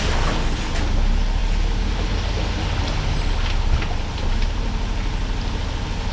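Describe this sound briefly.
4x4 vehicle driving slowly off-road: a steady, low engine and drivetrain rumble with a few scattered knocks.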